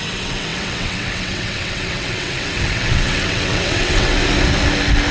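Helicopter's engine and rotor running close by, a steady drone that grows louder about three seconds in as it lifts off the rock.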